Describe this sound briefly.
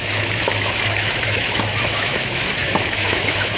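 Tennis rally.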